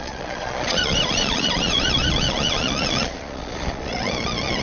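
Electric motor of a radio-controlled rock crawler truck whining under load as it climbs, the high pitch wavering up and down several times a second as the throttle is worked. It drops away briefly just after three seconds and picks up again.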